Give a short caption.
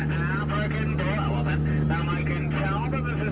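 Steady low engine drone of an open-sided safari truck on the move, with a guide's voice over the truck's loudspeakers running on top of it.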